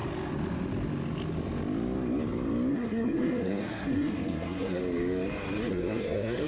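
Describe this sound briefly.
Off-road motorcycle engine racing over rough ground, its pitch climbing and dropping again and again as the throttle opens and closes and the gears change.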